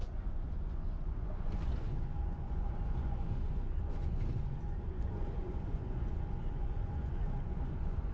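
Motorhome driving at highway speed, heard from inside the cab: a steady low rumble of engine and road noise, with a thin steady hum joining about a second in.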